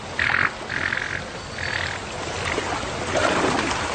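Three short, scratchy animal calls in quick succession, the first the loudest, over a steady wash of river water, then water splashing near the end as hippos churn the river.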